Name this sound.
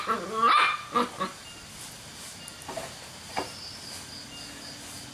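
dog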